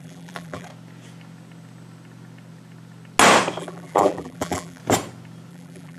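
Hammer striking a steel pin punch to drive the pins out of a knife's handle scales, metal on metal. Two light taps come about half a second in, then a quick run of four or five sharp blows from about halfway through, the first the loudest.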